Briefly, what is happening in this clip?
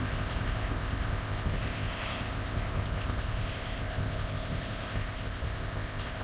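Heavy truck engine idling: a steady low rumble.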